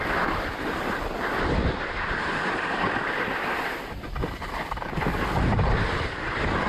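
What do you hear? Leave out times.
Skis sliding and scraping over soft spring snow, a continuous rough hiss that swells and fades with each turn, with wind buffeting the microphone.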